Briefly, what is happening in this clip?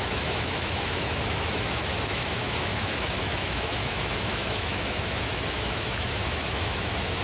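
Steady rain from a tropical storm pouring down on lawn and trees.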